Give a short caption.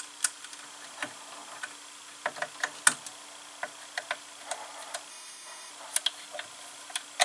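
Irregular light clicks and ticks of a small screwdriver working a screw terminal on a CNC controller board, tightening a wire into the e-stop input.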